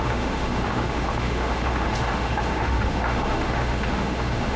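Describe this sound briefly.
Seafood soybean paste stew bubbling at a steady boil in a pot on a gas burner, with many small pops and ticks.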